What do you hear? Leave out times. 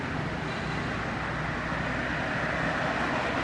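Road traffic noise.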